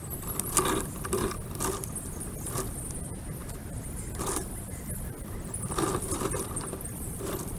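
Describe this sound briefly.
Scattered rustles and light knocks of twigs and moss as a black stork works on its stick nest, picked up by the nest camera's microphone. There are about eight irregular ones, over a steady high hiss.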